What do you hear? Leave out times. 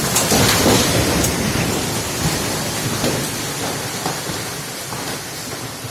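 Landslide.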